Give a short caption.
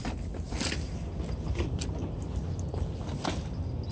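Steady low outdoor rumble with a few sharp, scattered clicks or taps.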